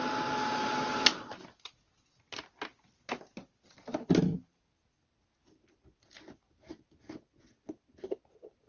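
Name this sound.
heat gun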